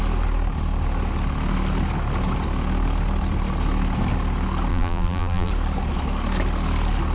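Fishing boat's engine running steadily under way, a constant low hum, with a rush of wind and water over it.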